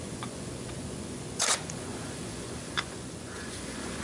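A camera shutter fires once about one and a half seconds in, a short sharp mechanical snap, with a fainter click later over quiet room tone.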